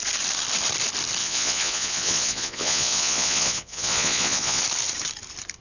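Crinkly plastic wrapping being crumpled and pulled off a tobacco pipe by hand: a dense crackling rustle, with a brief break about three and a half seconds in, dying down near the end.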